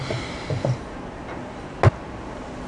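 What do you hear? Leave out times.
Espresso tamper pressing ground coffee in a stainless steel bottomless portafilter: a series of small clicks, knocks and scrapes of the tamper against the basket.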